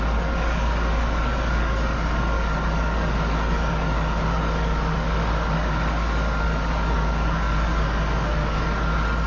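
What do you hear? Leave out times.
UTB U650 tractor's four-cylinder diesel engine running steadily at constant speed, a loud, even drone with a deep rumble.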